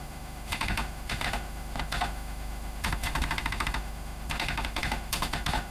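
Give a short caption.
Typing on an Acorn Electron's keyboard, keys clacking in short runs.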